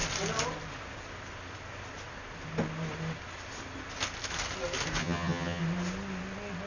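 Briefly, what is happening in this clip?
Plastic snack packets rustling and crinkling as they are handled, with scattered sharp knocks and clicks of goods being set on shop shelves.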